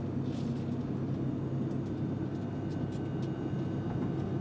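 Steady airliner cabin noise: an even low drone of the engines and rushing air, with a faint steady whine above it.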